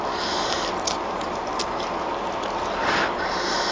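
Chopsticks lifting thick noodles from a pan, with a few light clicks in the first two seconds, then a short wet slurp of noodles about three seconds in.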